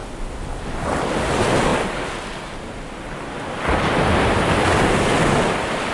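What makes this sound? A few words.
ocean waves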